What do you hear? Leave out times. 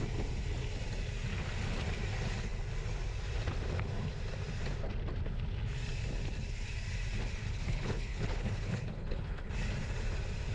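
Wind rushing over the microphone on a fast gravel-bike descent, over the steady rumble of 40 mm Maxxis tyres rolling on a dirt-and-gravel trail. Scattered knocks and rattles from the Trek Checkpoint bike as it hits bumps.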